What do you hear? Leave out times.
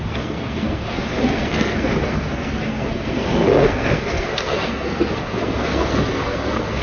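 Sea waves washing and splashing against the concrete tetrapods of a breakwater, with wind buffeting the microphone.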